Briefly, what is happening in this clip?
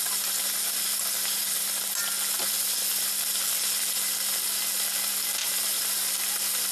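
Flour-battered turkey pieces deep-frying in a pot of hot oil: a steady sizzle, with a few sharp clicks as plastic tongs turn the pieces against the pot.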